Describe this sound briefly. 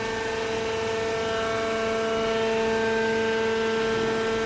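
A hydraulic waste paper baler running: a steady hum and whine from its electric motor and hydraulic pump.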